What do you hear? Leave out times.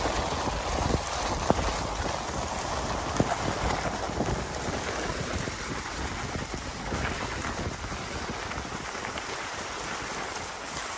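Cross-country skis hissing steadily over a groomed snow track.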